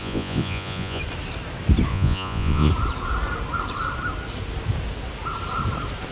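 Small birds chirping and twittering over a low background rumble, with a couple of low thumps about two and three seconds in.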